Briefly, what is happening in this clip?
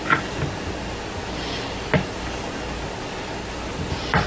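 Kitchen knife knocking down onto a plastic cutting board as block cheese is cut into cubes: a handful of sharp, uneven knocks.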